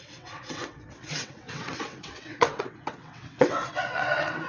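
Two sharp knocks, then a held animal call lasting about a second near the end.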